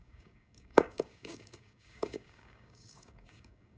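Small side-cutting pliers and monofilament fishing line handled on a cloth-covered table: a few sharp clicks and taps. The loudest comes about a second in, with a second one right after it and a close pair a little past two seconds.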